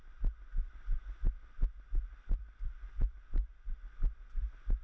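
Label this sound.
footsteps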